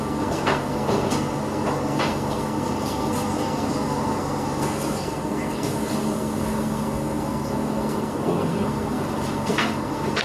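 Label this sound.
water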